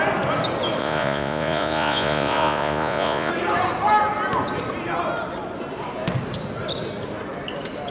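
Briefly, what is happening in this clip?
Game sound of a basketball bouncing on a hardwood gym floor, with voices echoing around the hall.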